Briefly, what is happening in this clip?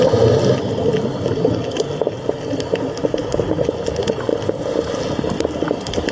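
Water bubbling and gurgling, with a steady crackle of small pops.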